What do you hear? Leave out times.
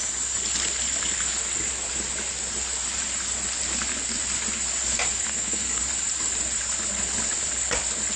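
Insects shrilling steadily in a high, even tone.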